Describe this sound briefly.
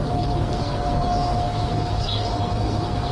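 Outdoor ambience: small birds chirping in short calls over a steady low rumble.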